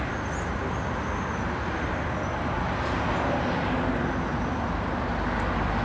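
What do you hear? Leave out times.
Steady outdoor street noise of road traffic.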